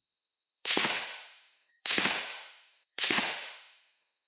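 Ruger American Ranch bolt-action rifle in 5.56 NATO firing three shots about a second apart, each report fading away over about a second.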